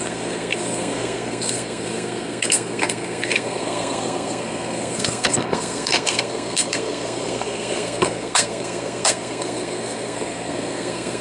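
Handling noise: a scattered run of short, sharp clicks and taps as the camera is moved about and a plastic DVD case is handled, over a steady low hum.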